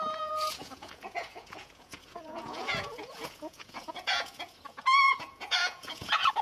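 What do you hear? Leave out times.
A flock of chickens clucking and squawking.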